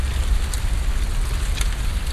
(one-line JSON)
{"title": "Radojewo, Poligonowa road - corn field", "date": "2015-09-25 11:15:00", "description": "(binaural) standing in a wilted corn field among on a breezy day. The leaves rub against each other in the wind making a sort of wooden, very dense rustle. distorted at times. (sony d50 + luhd pm1bin)", "latitude": "52.50", "longitude": "16.94", "altitude": "110", "timezone": "Europe/Warsaw"}